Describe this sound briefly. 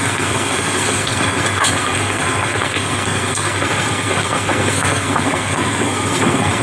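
A covered stainless steel pot of water boiling on the stove: a steady bubbling hiss with scattered light clicks and taps.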